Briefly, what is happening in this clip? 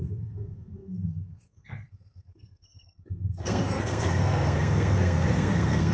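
Inside the car of a moving KTM-5M3 tram: the running rumble.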